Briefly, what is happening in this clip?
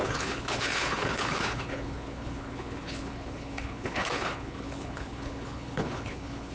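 Spatulas stirring and scraping through dry brownie and cookie mix in stainless steel mixing bowls, in intermittent scraping spells with a few light clicks of spatula against the bowl, over a steady low hum.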